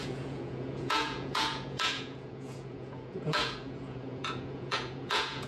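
The aluminium back of a hammer striking the top edge of a Triumph TR4 cylinder liner to drive it down out of the engine block: about seven sharp metallic knocks at an uneven pace, some leaving a short ring.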